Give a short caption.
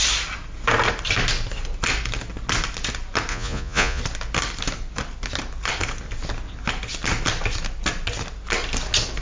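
Tarot cards being gathered off a table and shuffled by hand: a quick, irregular run of crisp card clicks and snaps.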